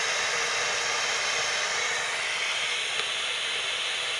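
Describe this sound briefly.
Television static.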